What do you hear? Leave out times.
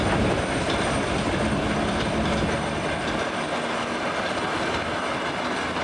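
TEM2 diesel shunting locomotive rolling through a station yard: steady running noise of the engine and wheels on the rails, with wheels clicking over the track.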